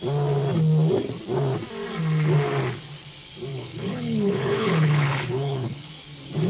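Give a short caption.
Several male lions roaring in chorus at night, territorial roars.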